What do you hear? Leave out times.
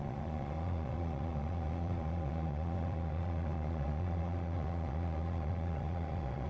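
Cabin sound of an Iveco Crossway 14.5 LE bus with a Voith automatic gearbox cruising at steady highway speed: a low engine drone with road and tyre noise, and thin steady whines that drift slightly lower.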